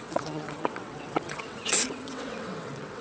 Ferme de Belleprade - A young calf is born during the night, he suck his mother pie with a lot of fly around.
A young calf is born during the night, he suck his mother pie with a lot of fly around.
Recorded in a field from the 'Ferme de Belleprade' on the morning of July, 18th, 2013.
Recorded with a MS Setup (Schoeps CCM41+CCM8) and a Sound Devices 788T Recorder.